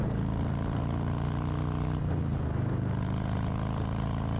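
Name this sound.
motorcycle engine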